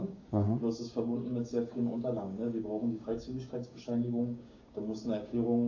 Ein Antrag auf Arbeitslosengeld II für EU-Bürger im Rahmen des Hauptmann-von-Köpenick-Dilemmas. Ein Gespräch über das gut behütete Erbe preussischer Bürokratie.